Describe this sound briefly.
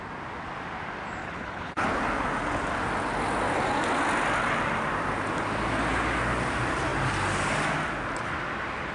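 Steady road traffic noise.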